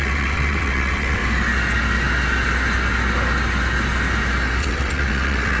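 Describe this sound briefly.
Steady low rumble of engine and road noise inside a large vehicle's cabin.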